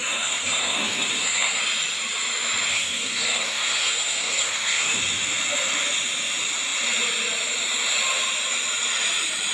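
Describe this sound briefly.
TIG welding torch arcing on a pipe joint: a steady, even hiss.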